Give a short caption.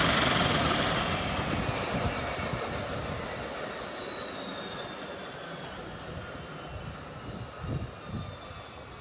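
Bombardier Dash 8-300 turboprop's engines running at ground idle with propellers turning.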